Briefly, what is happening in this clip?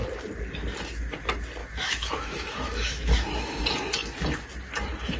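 Eating by hand: fingers squelching and mixing rice and curry on metal plates, with chewing and small mouth noises, a scatter of soft clicks over a low steady hum.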